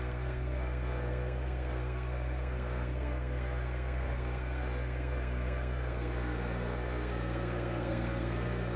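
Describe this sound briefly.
John Deere 1025R compact tractor's three-cylinder diesel engine running steadily.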